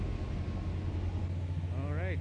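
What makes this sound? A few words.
drone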